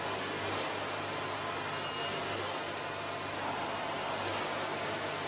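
Packing-line machinery running: a loud, steady mechanical hum and hiss with a low throb about every two seconds.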